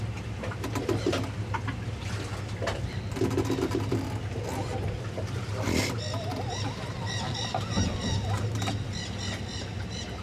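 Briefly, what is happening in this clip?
Boat engine running at slow idle, a low steady hum, with scattered light knocks.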